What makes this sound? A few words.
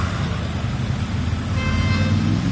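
4x4 engine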